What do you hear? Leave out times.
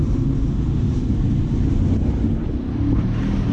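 Steady low rumble of handling and wind noise on a body-worn camera's microphone while walking, with a faint wavering hum underneath.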